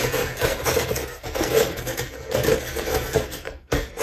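A bowlful of die-cast Disney Cars toy cars being stirred and shaken by hand, the metal cars clattering and clinking against each other and the bowl. A louder knock comes near the end.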